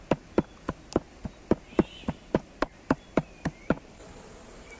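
A cleaver chopping meat and fat into mince on a wooden board: about fifteen even strikes, three to four a second, stopping about four seconds in.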